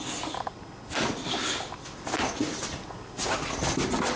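A boxer dog's paws and claws scuffling and tapping on the floor as it pounces after a laser dot: scattered sharp scrapes, then a quick run of taps near the end.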